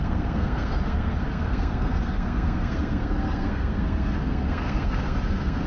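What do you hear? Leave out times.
Steady low rumble of street traffic and city background noise.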